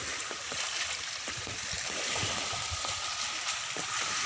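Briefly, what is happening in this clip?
Floodwater rushing and flowing across the ground: a steady watery rush with many small splashes.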